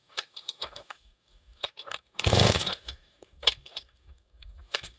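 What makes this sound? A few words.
chainsaw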